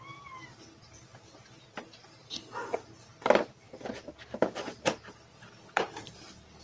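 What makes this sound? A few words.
cat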